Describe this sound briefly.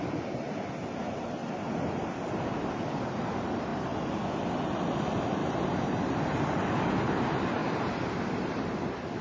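Surf breaking on a sandy beach.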